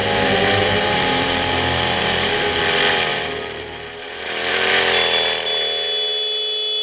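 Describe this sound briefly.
Motor scooter engine revving up and down.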